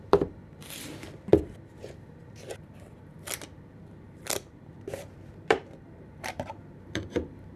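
Cardboard tube packaging being handled and opened on a table: a dozen or so sharp taps and knocks, with a brief scrape of cardboard sliding about a second in.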